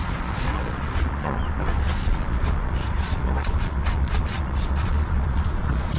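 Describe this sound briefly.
Rustling and scattered light clicks over a steady low rumble.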